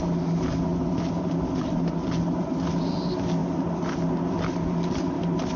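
A hiker's footsteps, about two steps a second, over a steady low drone.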